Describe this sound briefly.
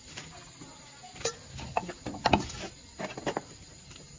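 Scattered clicks, knocks and wet clatters of hands working with a knife, a plastic colander and a steel pot while cleaning small squid.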